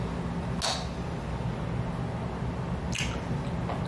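Two short, wet lip smacks, about two and a half seconds apart, from kissing and tasting the flavored chapstick, over a low steady room hum.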